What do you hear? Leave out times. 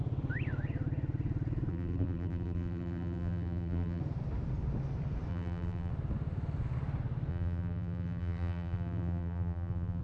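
Motorcycle engine running steadily under way, a low pulsing drone.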